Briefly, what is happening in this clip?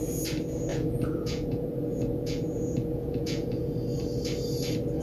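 Watercolour brush strokes on rough cotton watercolour paper: a string of short, irregular scratchy strokes over a steady electrical hum.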